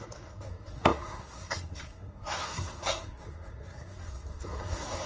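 A large product box being handled and worked open: scattered taps and scrapes with a sharp knock about a second in, over a steady low hum.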